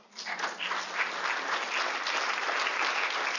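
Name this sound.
applause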